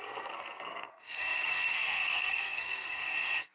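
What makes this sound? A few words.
diver breathing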